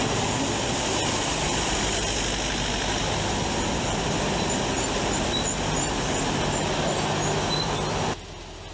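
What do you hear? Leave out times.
Trains passing through stations, in three clips. First a Renfe passenger train runs in along the platform with steady rolling and engine noise, cut off suddenly.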